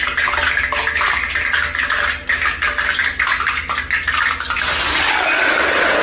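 Hot oil in a lidded steel pot popping and crackling, then a sizzle that swells and grows steadily louder about four and a half seconds in as a handful of fries is dropped into it.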